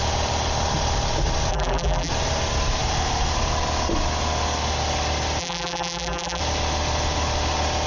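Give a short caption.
A steady mechanical drone from a running machine.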